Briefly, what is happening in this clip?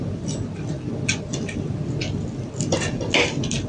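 Knife and fork clicking and scraping against a plate while cutting up crispy fried pork belly: scattered sharp clicks.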